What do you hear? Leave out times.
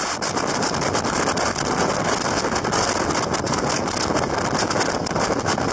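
Jet boat running at speed, heard from on board: a steady rush of engine, water and wind noise.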